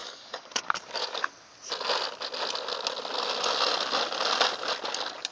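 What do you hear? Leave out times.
Hard plastic wheels of a toddler's push walker rolling and rattling over a concrete sidewalk.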